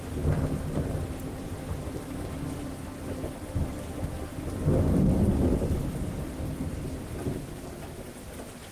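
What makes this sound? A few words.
thunderstorm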